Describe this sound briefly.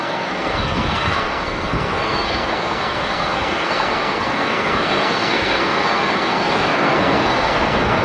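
Boeing 767 airliner's twin jet engines at takeoff thrust through the takeoff roll and lift-off.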